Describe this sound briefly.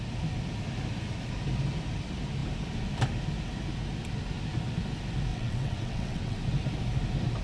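Toyota FJ Cruiser's 4.0-litre V6 running at low speed on a rutted dirt trail, heard from inside the cab as a steady low rumble with tyre and body noise. A few short sharp knocks stand out.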